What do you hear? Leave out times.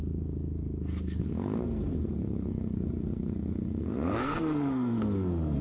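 Benelli TNT 300's parallel-twin engine breathing through an SC Project S1 exhaust, idling and blipped on the throttle.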